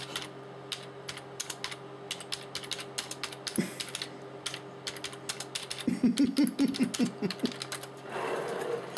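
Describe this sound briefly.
Typing on a computer keyboard.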